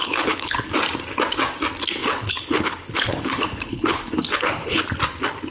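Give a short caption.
Close-miked eating sounds of several people eating boiled chicken from samgyetang by hand.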